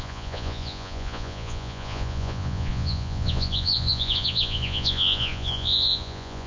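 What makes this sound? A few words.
footsteps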